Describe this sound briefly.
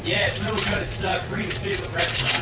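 Foil wrappers of Bowman Chrome card packs being torn open and crinkled by hand, with cards slid and stacked: a run of short, sharp crackles and clicks over a steady low hum.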